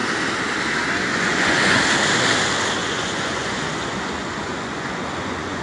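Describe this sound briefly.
Ocean surf breaking over rocks.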